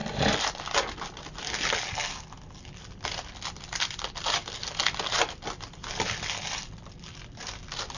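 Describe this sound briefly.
Foil wrappers of Panini Playoff Football card packs crinkling and tearing as the packs are ripped open and the cards pulled out.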